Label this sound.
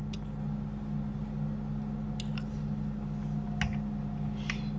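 computer keyboard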